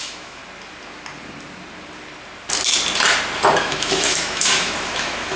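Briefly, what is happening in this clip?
Small plastic clicks and knocks from a cheap PTZ security camera's plastic housing and loose parts being handled and pulled apart.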